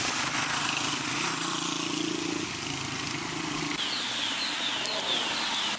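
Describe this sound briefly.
Loud storm wind and rain from hurricane footage, in a run of short clips whose sound changes at each cut, with people's voices at times.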